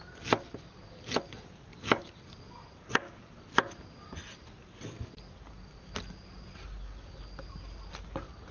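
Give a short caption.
Kitchen knife chopping peeled pineapple on a wooden cutting board. A few scattered knocks come first.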